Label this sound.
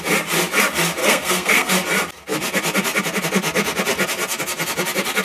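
hand saw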